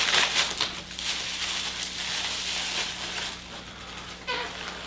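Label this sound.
bubble wrap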